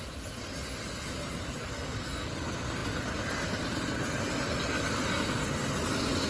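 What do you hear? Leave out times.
Double-stack intermodal container cars of a CSX freight train rolling past.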